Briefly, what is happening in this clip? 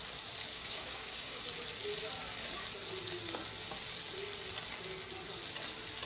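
Sliced onions, garlic and ginger sizzling in hot oil in a wok.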